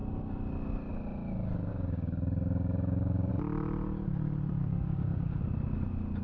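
Kawasaki Vulcan S 650's parallel-twin engine running through a short Delkevic slash-cut exhaust, heard from the rider's seat. The engine note falls as the bike slows, changes abruptly about three seconds in, then runs on steadily as the bike pulls away.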